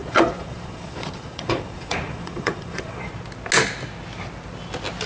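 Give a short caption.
Light scattered clicks, taps and rubs of a hand tool and fingers working at cables and the metal frame under a power recliner.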